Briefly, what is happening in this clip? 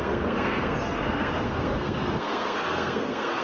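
Steady rush of wind on the microphone mixed with tyre and road noise from a car moving at highway speed.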